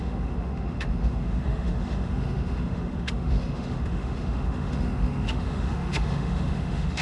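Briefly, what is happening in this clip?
Steady low rumble of a moving car heard from inside the cabin: engine and road noise, with a few faint sharp clicks at irregular moments.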